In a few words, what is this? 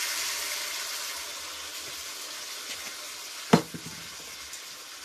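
frying sauce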